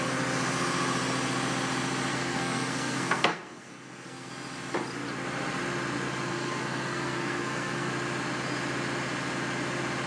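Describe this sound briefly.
Caterpillar 330F excavator's diesel engine running steadily while its hydraulics swing the crusher attachment.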